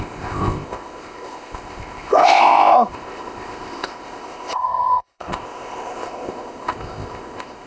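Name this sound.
yell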